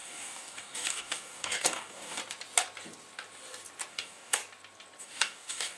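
Light, irregular plastic clicks and taps as a CD laser mechanism is handled and worked into its black plastic loader carrier.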